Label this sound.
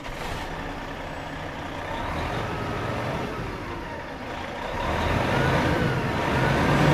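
van engine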